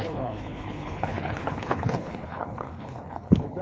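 A man's voice speaks briefly at the start and again near the end, over steady background noise with a low hum. One sharp knock comes about three and a half seconds in.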